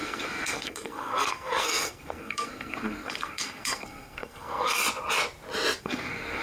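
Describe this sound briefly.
Chopsticks clicking and scraping against a porcelain rice bowl as rice is shovelled from the bowl into the mouth, in several short irregular bursts.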